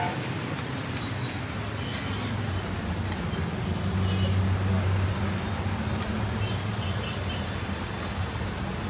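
Low, steady rumble of road traffic that swells as a vehicle passes about halfway through, with scattered light clicks.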